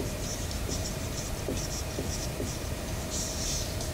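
Pen writing on paper: a run of faint, short scratching strokes as a word is written out.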